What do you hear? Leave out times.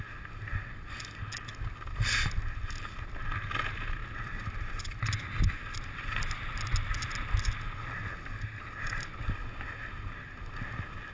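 Mountain bike ridden downhill over snow and dirt: tyres and rattling bike parts under a steady rush of wind on the microphone, with sharp knocks and jolts from bumps in the trail.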